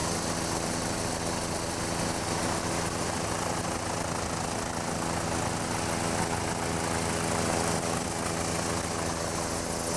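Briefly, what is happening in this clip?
Turbine helicopter running steadily in flight, heard from inside the cabin with the doors off: an even drone of engine and rotor with a steady pitch and a hiss of air over it.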